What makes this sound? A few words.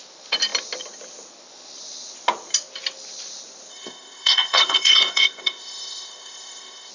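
pipe wrench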